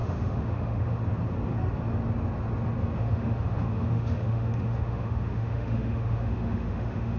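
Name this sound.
train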